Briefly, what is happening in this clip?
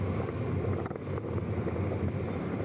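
Motorcycle engine running while riding in traffic, its pitch rising and falling with speed, under heavy wind noise on the microphone.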